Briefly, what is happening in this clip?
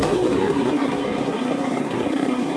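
Yamaha XJ900's air-cooled inline-four engine pulling on the road.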